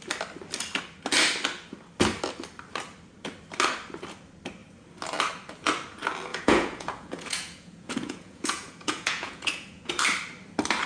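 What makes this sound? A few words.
tin toy car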